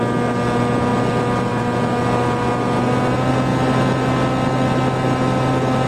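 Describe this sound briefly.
Motor and propeller of an FPV flying wing heard from on board in flight: a steady, even hum over a rush of air.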